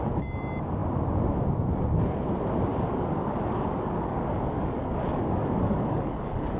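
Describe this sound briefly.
Wind rushing over the camera microphone of a paraglider in flight, a steady rough roar.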